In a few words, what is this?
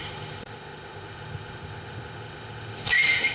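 baseball bat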